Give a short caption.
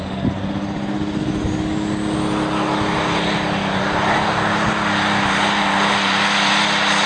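A jacked-up pulling semi truck's diesel engine at full throttle under load down the track.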